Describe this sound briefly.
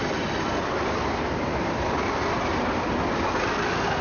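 A pair of British Rail Class 37 diesel-electric locomotives with English Electric V12 engines passing close by, engines running over the wheel and rail noise. The sound is loud and steady.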